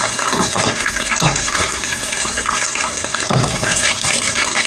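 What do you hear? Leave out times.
Hot oil sizzling in a pot as fried okra is lifted out with metal tongs, with the tongs clicking and scraping against the pot many times.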